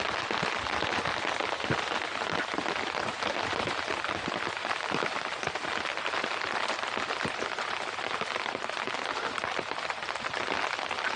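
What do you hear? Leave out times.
Rain falling steadily: a continuous hiss strewn with many small, irregular taps of drops.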